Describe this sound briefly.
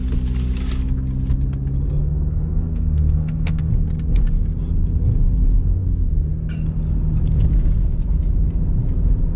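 A 2017 GMC Terrain's engine, with a K&N cold air intake and a Flowmaster Delta exhaust, pulling uphill, heard from inside the cabin at the driver's seat. It is a low, steady drone whose pitch changes in steps several times.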